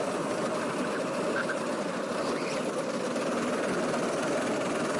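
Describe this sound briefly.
Go-kart engine running steadily under load, heard on board the moving kart along with wind and rumble on the microphone; the hiss at the top thins briefly a few times.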